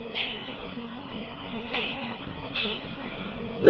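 Steady background noise of the recording in a pause between spoken sentences, with a few faint short sounds in it.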